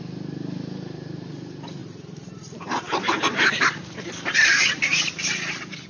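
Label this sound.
monkey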